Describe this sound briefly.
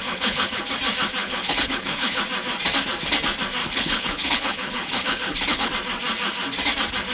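Chevy 6.2 diesel V8 being cranked over by its starter on a cold start, an even, rhythmic cranking that goes on for the whole stretch without the engine catching. It is close to firing but does not start.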